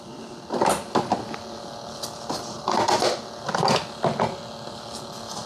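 Light plastic clicks and knocks as compostable coffee pods are dropped and pressed into the pod holders of Keurig single-serve brewers, several separate taps in small clusters.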